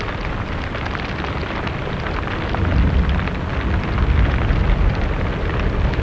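Low ambient rumble under a steady crackling hiss; the rumble swells about two and a half seconds in and eases off again.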